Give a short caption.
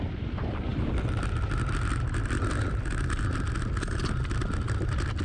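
Wind buffeting the microphone of a bicycle-mounted camera as the bicycle rolls along a mountain path.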